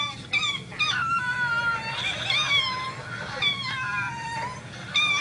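A string of high, wavering animal cries, some short and rising and some drawn out and sliding down in pitch, with two voices overlapping at times.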